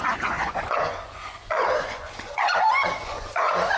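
A dog barking in four loud bursts, roughly a second apart.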